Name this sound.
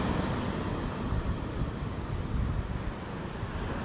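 wind noise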